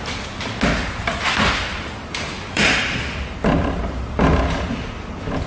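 Hand squeegee worked over wet paint protection film on a truck bumper: a string of about six sharp taps, some followed by short scraping swipes, the loudest about two and a half seconds in.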